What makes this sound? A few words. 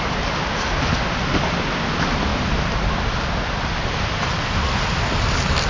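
wind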